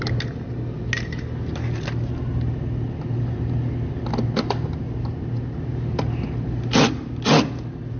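Cordless drill backing a screw out of an aluminium door threshold: light metallic clicks and scrapes of the bit in the screw head, then two short bursts of the drill about six and a half seconds in. A steady low hum runs underneath.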